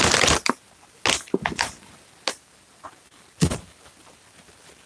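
Plastic chip bag crinkling as it is handled: a dense crackling burst at the start, then a few short, separate crackles and clicks spread over the next few seconds.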